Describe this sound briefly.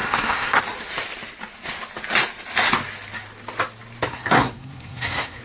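Plastic cling film crinkling and rustling as it is pressed and smoothed into a loaf tin.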